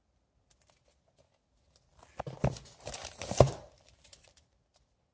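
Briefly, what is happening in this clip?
Comic books being handled and laid out, rustling and crinkling in two spells.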